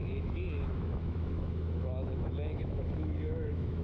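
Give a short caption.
Honda Gold Wing Tour's flat-six engine cruising at a steady speed, a constant low drone mixed with road and wind noise on the microphone. A voice comes through faintly at times over it.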